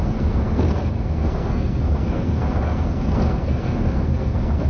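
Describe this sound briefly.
Eizan cable car running on its incline: a steady low rumble of wheels on the rails and the hauling rope, with occasional faint clicks.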